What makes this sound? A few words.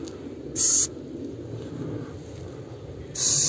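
spray paint can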